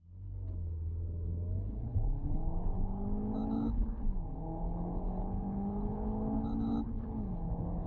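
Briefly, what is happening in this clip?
Renault Mégane RS's 1.8 TCe turbocharged four-cylinder at full-throttle acceleration, heard from inside the car: the engine note climbs in each gear and drops sharply at each of four upshifts.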